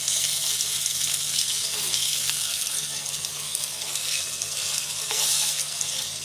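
Chicken keema sizzling in a nonstick kadai as it is stirred and scraped with a spatula, a steady frying hiss with a few light scrapes and a steady low hum underneath. It is being fried down (bhuna) now that its liquid has cooked off.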